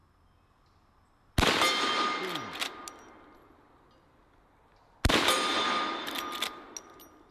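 Two .44 Magnum shots from a Marlin 1894 lever-action rifle, a little under four seconds apart, each with the clang of a hit steel plate that keeps ringing as the report dies away. Small clicks follow each shot as the lever is worked to feed the next round.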